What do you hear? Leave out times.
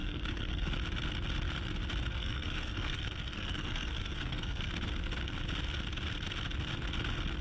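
Yamaha 250 SHO V6 outboard running at wide-open throttle, pushing a bass boat at about 77 mph, with heavy wind rushing over the microphone. The drone and wind noise hold steady throughout.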